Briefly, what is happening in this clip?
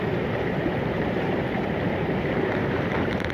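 Creek water rushing steadily.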